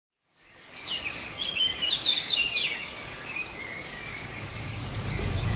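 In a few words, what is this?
birdsong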